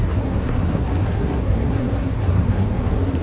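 Steady low background hum with no clear events.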